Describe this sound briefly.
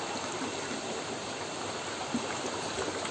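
Forest stream flowing: a steady, even rushing of water with no breaks.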